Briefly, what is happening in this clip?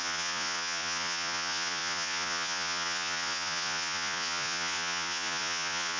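Many powerlooms running together in a weaving shed: a loud, steady, dense clatter of very fast ticks, unbroken throughout.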